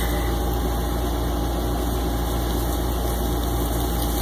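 A steady low hum with a faint hiss over it, even and unchanging.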